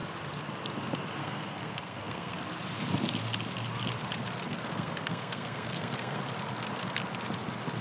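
Steady crackling hiss: an even noise dotted with many small irregular crackles.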